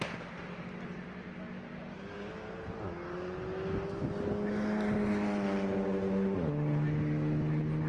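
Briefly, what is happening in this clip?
Modified race cars lapping a circuit, engines revving hard and accelerating past. The pitch climbs and drops back at each upshift.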